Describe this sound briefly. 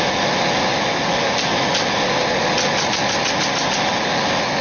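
Shop air compressor running steadily.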